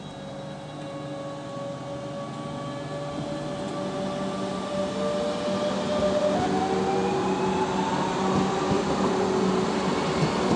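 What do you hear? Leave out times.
DB Class 425 electric multiple unit running past, its traction drive whining in several tones that rise in pitch as it gathers speed.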